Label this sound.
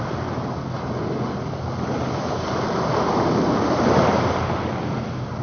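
waves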